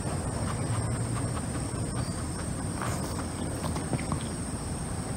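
A Shih Tzu sniffing and shifting on a tile floor: a few faint, soft ticks and sniffs over quiet room tone with a faint steady high whine.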